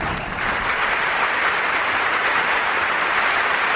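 Audience applauding: dense, even clapping that comes in sharply and builds within the first second, then holds steady.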